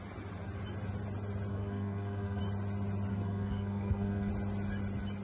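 A steady low hum that does not change: a machine or electrical hum in the room. Nothing from the massage itself stands out above it.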